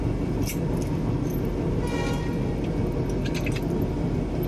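Small steel chain of a locomotive centre buffer coupler's lock pin clinking as it is handled, in scattered sharp jangles, over a loud steady low rumble.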